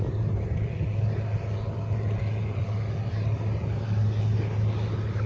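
New Holland T8020 tractor's six-cylinder diesel running steadily under load, a constant low drone, as it pulls a forage wagon picking up the grass swath.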